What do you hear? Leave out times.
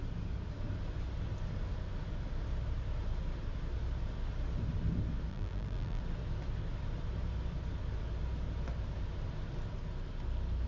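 Catamaran's diesel engine running steadily at a low hum while the boat is re-anchored.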